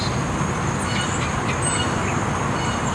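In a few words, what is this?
insects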